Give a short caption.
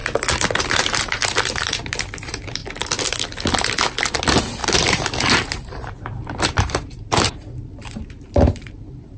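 Plastic packaging and a cardboard box being handled: irregular rustling of a plastic-wrapped pack of small stretched canvases, with occasional sharp knocks and clicks.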